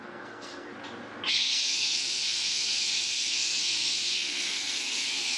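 Stainless wall-panel shower turned on: water comes on with a sudden rush about a second in, then sprays steadily with a loud hiss.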